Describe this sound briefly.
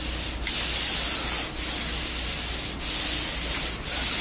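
A hot clothes iron fitted with a Teflon-coated iron shoe is glided back and forth over a shirt. It makes a dry rubbing hiss in repeated strokes, with brief breaks between them.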